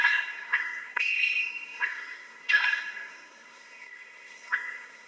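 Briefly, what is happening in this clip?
Greater racket-tailed drongo singing.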